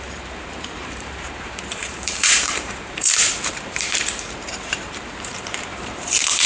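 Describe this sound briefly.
Crinkly yellow wrapping being peeled and torn off a brass belt buckle and crumpled by hand, in repeated bouts of crackling and tearing with short pauses between them.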